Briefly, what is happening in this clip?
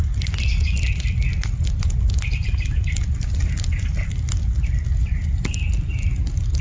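Pruned tree branches burning in a brick fire pit, crackling with many sharp snaps and pops over a low rumble. Birds chirp faintly now and then.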